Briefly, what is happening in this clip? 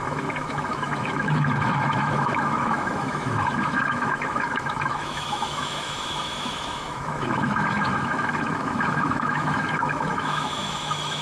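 A scuba diver's regulator breathing underwater.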